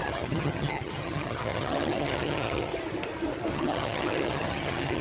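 Small Adriatic Sea waves washing steadily onto a sandy shore, with wind rumbling on the microphone, strongest about half a second in.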